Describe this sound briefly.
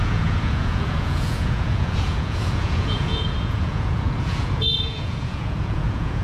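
Steady street traffic rumble.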